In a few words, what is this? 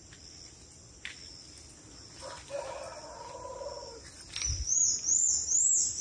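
animal calls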